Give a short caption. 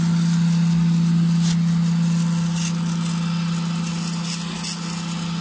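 K40 CO2 laser engraver running while it engraves wood: a steady low hum from its fans and pumps, with faint high ticking.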